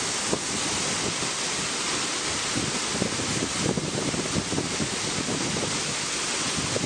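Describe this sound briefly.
High-pressure water jets of a drive-through truck chassis washing machine spraying hard against a truck: a loud, steady rushing hiss of water.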